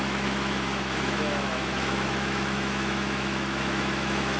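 Boatyard travel lift's engine running steadily at an even idle-like speed.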